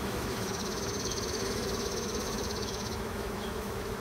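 A faint, steady hum of honey bees buzzing over a brood frame lifted from an open hive. A high, rapid trill sounds faintly from about half a second in to about three seconds.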